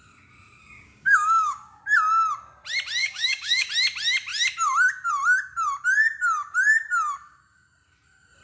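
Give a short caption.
Masked laughingthrush (Poksay Hongkong) calling.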